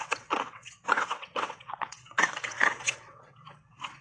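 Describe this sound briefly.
Ice chunks coated in matcha powder being bitten and crunched between the teeth, a quick run of crisp crunches broken by short pauses while she chews.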